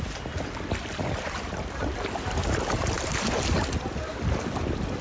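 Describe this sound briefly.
Wind buffeting the microphone in gusts, a rough low rumble, over the wash of floodwater lapping around flooded cars.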